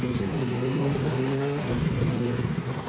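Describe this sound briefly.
Yamaha Aerox scooter's single-cylinder engine running steadily at idle.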